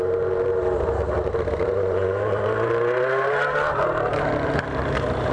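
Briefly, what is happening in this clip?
Yamaha XJ6's inline-four engine through a straight-pipe 8-inch exhaust, running loud as the bike is ridden.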